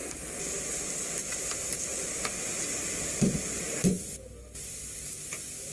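Steady hiss of background noise with two dull knocks about half a second apart in the middle: wooden crutches tapping on the floor. The hiss drops out briefly just after the knocks.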